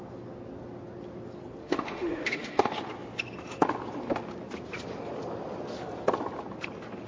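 Tennis rally on a hardcourt: after a quiet, steady crowd hum, sharp racket-on-ball strikes begin about two seconds in and come roughly once a second.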